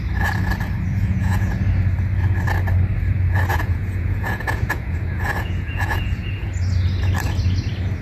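Knife blade shaving curls off a fire-starter stick: a series of short, faint scrapes at an uneven pace.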